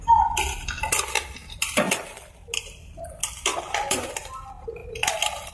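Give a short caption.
Irregular metallic clicks, clinks and knocks of a screwdriver working the mounting screws of a new distributor cap on a Maruti Alto's distributor.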